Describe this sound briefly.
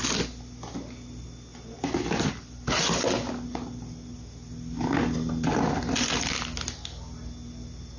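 Plastic packaging crinkling and rustling in several short, irregular bursts as wrapped products are picked up and handled.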